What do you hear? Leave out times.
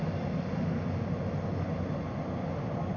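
Class 150 Sprinter diesel multiple unit at a station platform.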